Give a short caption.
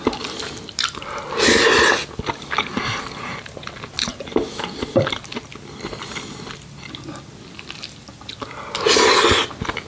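A person chewing and biting food, with crunching and scattered short mouth clicks at irregular intervals, while eating vegan curry with onion basmati rice.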